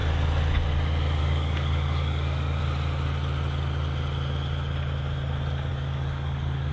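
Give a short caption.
Big articulated farm tractor's diesel engine running with a steady low drone.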